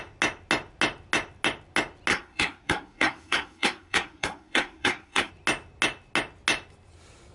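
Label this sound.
hammer on anvil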